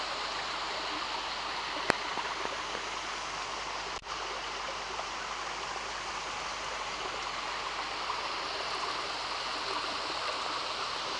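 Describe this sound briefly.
Small waterfall and creek water rushing steadily over a layered rock ledge into a pool, an even, unbroken splashing hiss.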